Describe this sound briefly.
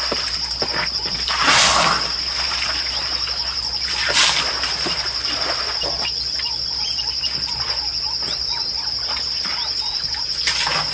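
A steady high-pitched insect drone runs throughout, and about five short, louder splashes break in as an African elephant works its trunk in the muddy water of a waterhole.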